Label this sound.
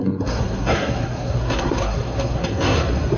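factory machine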